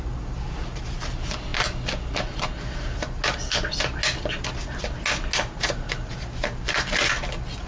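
A deck of oracle cards being shuffled by hand: irregular quick card snaps and clicks, starting about one and a half seconds in.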